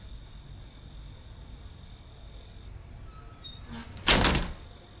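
A short burst of loud banging on a wooden door about four seconds in, a few quick strokes within half a second, over a steady background of crickets.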